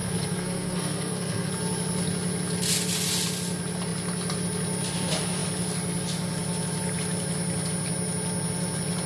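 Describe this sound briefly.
SPU-40 screw oil press running, its 2.2 kW electric motor and gearbox humming steadily as the screw presses sunflower seeds.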